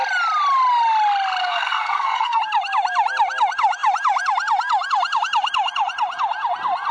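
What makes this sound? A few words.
siren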